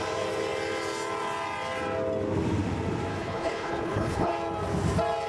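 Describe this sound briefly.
Diesel locomotive air horn sounding a chord of several notes in long blasts, over the rumble of a passing train.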